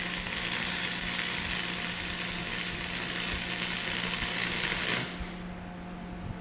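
Stick-welding (shielded metal arc) electrode arc crackling and hissing steadily as a weld bead is laid on steel. It cuts off suddenly about four and a half seconds in when the arc is broken, leaving a steady low hum.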